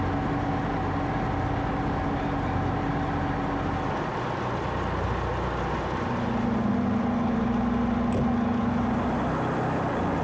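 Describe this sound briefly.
Heavy diesel engines of fire apparatus and other emergency vehicles idling steadily, a constant rumble with held humming tones that shift a few times.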